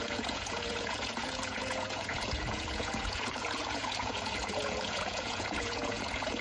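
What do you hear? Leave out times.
Water gushing steadily from a garden hose and splashing into a plastic basin that is already full of water.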